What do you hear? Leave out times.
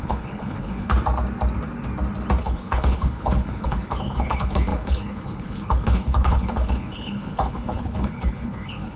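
Typing on a Mac laptop keyboard: quick runs of key clicks in bursts.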